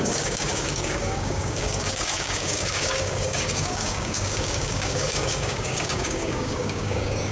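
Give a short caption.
Paper stencil rustling and crackling as a gloved hand lifts it, folds it back and smooths it flat on the board, in irregular short bursts.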